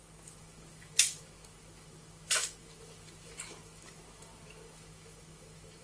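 Two sharp clicks about a second and a half apart, then a faint tick, over a steady low hum, as toppings are handled on a pizza in a metal baking tray.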